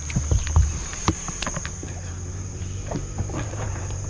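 Steady high-pitched insect drone over a low steady hum, with scattered short knocks.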